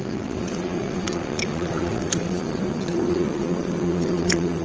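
A few faint clicks of eggshell being handled over a steel mixing bowl as a cracked egg is emptied into it, over a steady low background hum.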